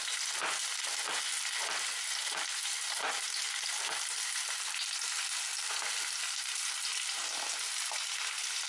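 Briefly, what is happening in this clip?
Hot oil sizzling steadily, with knife strokes chopping zucchini on a cutting board.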